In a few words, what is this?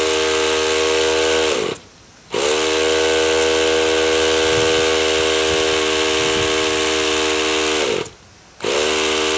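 electric motor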